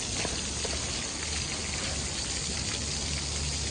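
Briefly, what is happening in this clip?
Ground-level fountain jets splashing into a shallow pool: a steady hiss of falling water.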